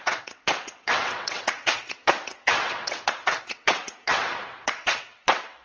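A fast, uneven run of sharp slaps or claps, about four a second, each dying away quickly. A deep thumping beat comes in near the end.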